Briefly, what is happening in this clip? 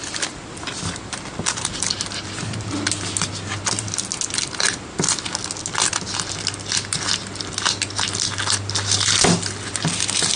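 Foil pouch of a lithium-ion polymer battery crinkling and tape tearing as it is peeled apart by hand.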